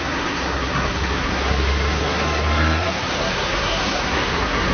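Street traffic noise: a steady hiss and rumble of passing vehicles, the low rumble swelling about one and a half seconds in and easing off after three.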